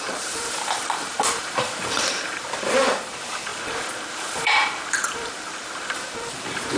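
Toddlers eating apple wedges: soft biting and chewing sounds with scattered small taps and clicks at a wooden high-chair tray, and one sharp knock about four and a half seconds in.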